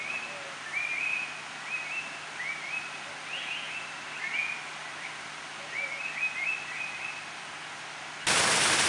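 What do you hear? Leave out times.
Birds chattering in quick runs of short, high chirping notes over a steady hiss.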